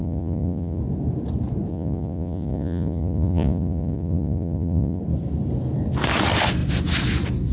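Steady low room hum with a few faint small clicks, and a short, loud rustling scrape about six seconds in, followed by a softer one.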